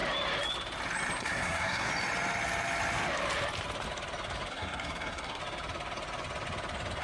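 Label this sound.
engine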